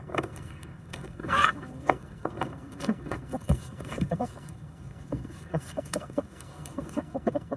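Chickens clucking softly now and then, with scattered small clicks and taps close by.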